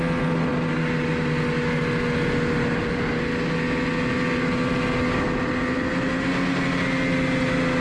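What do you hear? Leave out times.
Snowmobile engine running steadily while riding.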